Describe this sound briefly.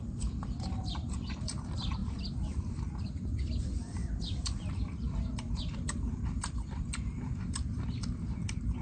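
Close chewing of crisp green mango slices, many short crunchy clicks, over a steady low rumble, with birds chirping faintly.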